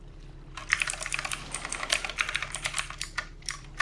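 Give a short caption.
Fast typing on a computer keyboard: a rapid, uneven run of key clicks.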